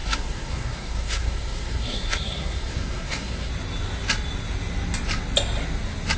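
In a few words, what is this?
clock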